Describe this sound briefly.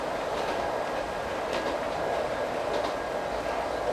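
Ichibata Electric Railway 2100 series electric train running at speed, heard from inside the car: a steady rumble of wheels on the track with occasional faint clicks over rail joints.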